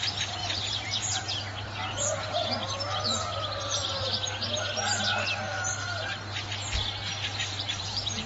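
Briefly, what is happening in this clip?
Many songbirds chirping and singing together, a dense chorus of short high-pitched chirps.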